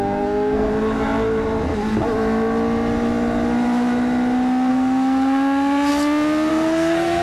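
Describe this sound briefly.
Kawasaki ZX-10RR's inline-four engine running through an SC Project titanium exhaust while riding.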